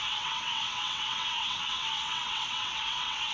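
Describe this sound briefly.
A steady night-time chorus of calling animals, a dense unbroken high-pitched trilling that pulses slightly.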